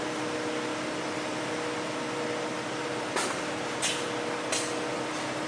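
Rod-blank rolling-table machine running with a steady hum, then three sharp clicks spaced about two-thirds of a second apart past the middle as the machine works.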